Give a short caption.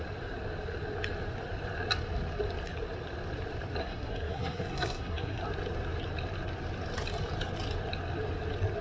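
Bicycle parts clicking and rattling irregularly over a steady low rumble.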